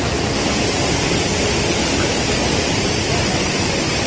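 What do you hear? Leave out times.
Steady rushing of a river and waterfall, an even wash of water noise with no distinct splashes standing out.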